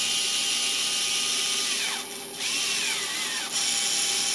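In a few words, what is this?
servo motor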